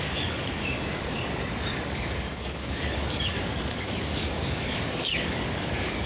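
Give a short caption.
A faint outdoor chorus of insects, likely crickets, trilling in a steady high band, with short bird chirps scattered throughout over a low background hiss.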